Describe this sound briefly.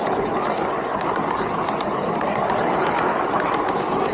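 Ride-on miniature railway locomotive running along its track with a steady running noise.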